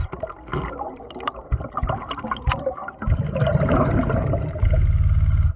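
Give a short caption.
Underwater sound of a diver breathing through a surface-supplied hookah regulator.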